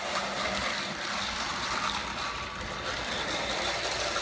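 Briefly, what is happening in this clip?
Motorized Lego tram with a Power Functions motor running along plastic Lego track.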